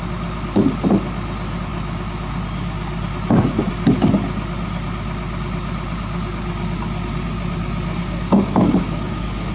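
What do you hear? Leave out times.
Doosan DX225LC crawler excavator's diesel engine idling steadily, with short clunks of rocks being handled and knocked against each other and the ground.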